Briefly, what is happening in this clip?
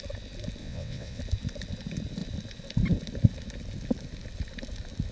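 Underwater ambience picked up by a camera in a waterproof housing: a muffled low water rumble with scattered faint clicks and crackles.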